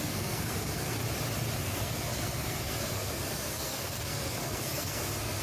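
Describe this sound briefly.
Muddy river water rushing and churning over rocks in the channel just below a river weir, a steady, unbroken noise.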